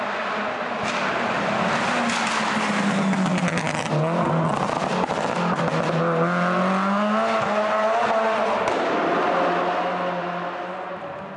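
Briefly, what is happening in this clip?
Renault Clio RS rally car's engine revved hard through the gears on a closed stage, its pitch climbing and dropping sharply with each shift and lift for braking, as the car passes by. The car goes through in two separate passes.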